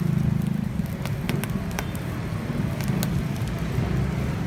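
Skewers of chicken intestines grilling over a charcoal fire, with scattered sharp pops and crackles over a steady low rumble.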